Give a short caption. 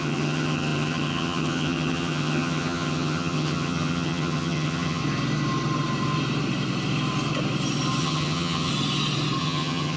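Shantui crawler excavator's diesel engine running steadily under load while it digs mud.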